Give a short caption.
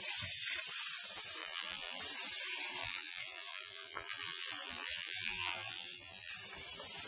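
Steam car-wash machine's nozzle spraying a loud, steady hiss of steam.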